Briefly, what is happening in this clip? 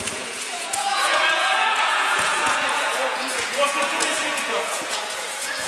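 A football being kicked and bouncing on a hard indoor court in a large hall.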